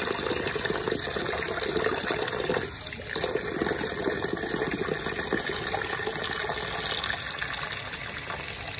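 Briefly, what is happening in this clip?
Water pouring into a large aluminium basin of rice while hands swish and rub the grains, washing the rice.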